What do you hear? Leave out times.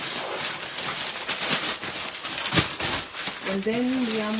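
Rustling and crinkling of sarees and their wrapping being lifted, folded and handled, with sharp crackles scattered throughout.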